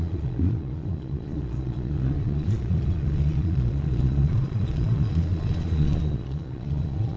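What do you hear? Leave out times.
Lightning Rod's wooden roller coaster train rolling slowly over wooden track with a low rumble and scattered clacks.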